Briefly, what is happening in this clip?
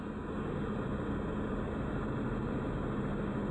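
Steady hum and rumble inside a Trolza-5275.05 Optima trolleybus at a near standstill.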